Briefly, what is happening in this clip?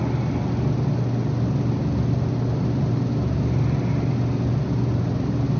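Steady low mechanical hum with a soft hiss, unchanging throughout: the background drone of air-moving equipment such as running fans.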